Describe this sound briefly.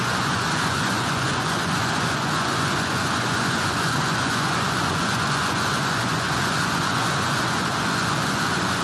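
Loud, steady roar of hurricane wind and heavy surf, unbroken throughout.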